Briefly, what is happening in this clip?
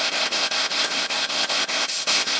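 Spirit box sweeping through radio frequencies.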